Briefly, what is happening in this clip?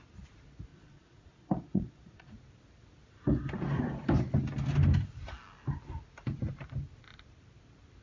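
Handling noises of a cloth being spread on a wooden desk and a smartphone set down on it: soft rustles and light knocks.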